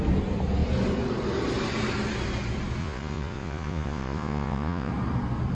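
Steady low vehicle rumble, with a rushing noise that swells and fades about one and a half seconds in, as of a vehicle passing by.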